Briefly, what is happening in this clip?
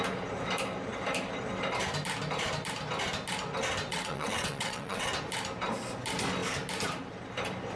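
A 7.5 hp Economy stationary gas engine being spun up by a small pony motor.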